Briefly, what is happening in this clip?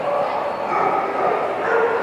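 Dogs barking and yipping.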